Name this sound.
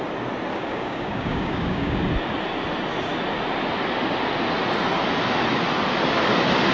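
jet engine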